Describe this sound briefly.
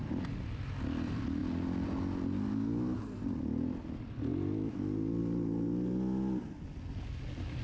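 Yamaha Raptor 700 sport quad's single-cylinder four-stroke engine pulling hard under acceleration. The revs climb and fall back several times as the throttle is worked.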